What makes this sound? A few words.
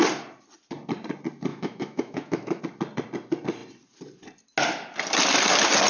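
plastic toys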